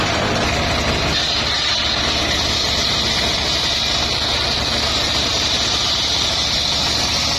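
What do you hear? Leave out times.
Homemade engine-driven circular saw rig running steadily as its large blade rips hardwood planks: a high cutting whine over the engine's low drone.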